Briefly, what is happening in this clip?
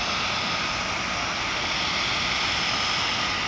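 De Havilland Canada DHC-6 Twin Otter's two Pratt & Whitney PT6A turboprop engines running with a steady high turbine whine over propeller noise as the floatplane taxis on the water.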